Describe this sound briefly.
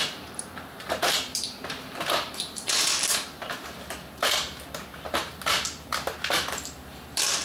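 Plastic knob and fader caps being pulled off a DJ controller one after another and dropped onto a pile.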